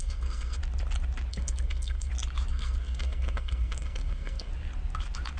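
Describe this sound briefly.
Close-up eating sounds: chewing and biting, with scattered crisp crunches and small clicks throughout, over a steady low hum.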